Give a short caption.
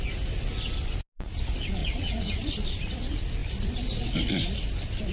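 Steady high-pitched insect chorus in the open air.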